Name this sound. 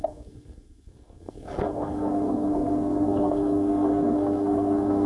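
aquarium pump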